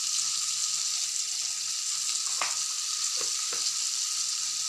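Chopped onion, tomato, sweet corn and peanuts sizzling in hot oil in a frying pan, a steady hiss with a few sharp ticks around the middle.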